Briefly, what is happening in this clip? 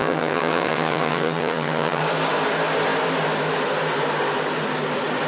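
A pack of 358 small-block V8 dirt modified race cars racing at speed, their engines blending into one steady, loud drone.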